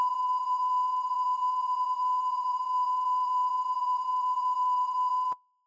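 Steady 1 kHz line-up tone, the reference test tone that plays with colour bars. It holds one unchanging pitch and cuts off abruptly near the end.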